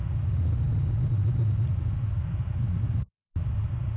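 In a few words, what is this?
ship engine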